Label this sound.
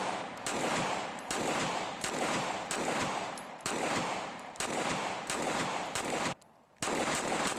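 pistol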